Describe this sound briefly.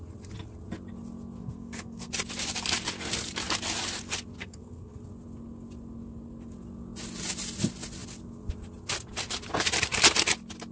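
White plastic spatula stirring thick banana-bread batter in a glass mixing bowl: scattered clicks and taps of the spatula against the glass.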